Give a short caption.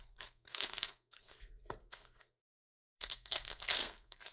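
Foil trading-card pack wrappers crinkling and tearing open, in a series of short crackly bursts separated by silent gaps.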